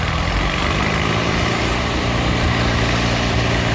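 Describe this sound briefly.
Air-cooled flat-four engine of a classic Volkswagen bus running as the bus drives along the street.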